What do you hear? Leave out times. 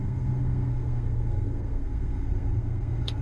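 Western Star dump truck's diesel engine heard from inside the cab while driving, a steady low drone whose pitch steps up and down several times as the engine speed changes.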